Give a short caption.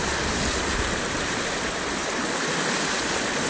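River rapid rushing steadily around a whitewater kayak, with water splashing over the bow and a few sharper splashes from paddle strokes.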